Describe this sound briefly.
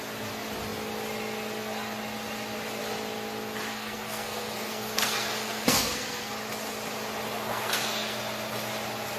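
Inline hockey play heard through the rink glass: a few sharp cracks of sticks and puck against the boards, and several short scraping hisses, over a steady hum.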